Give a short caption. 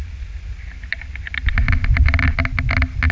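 Dog sled gliding over a packed snow trail: a continuous rumble and scraping hiss from the runners, with frequent sharp clicks and knocks as the sled jolts along.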